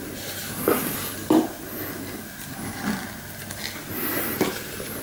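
Paper leaflets and booklets being handled in a cardboard box: light rustling with a few short taps, the sharpest about one and a half seconds in.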